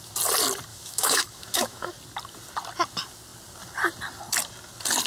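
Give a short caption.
A cow being milked by hand.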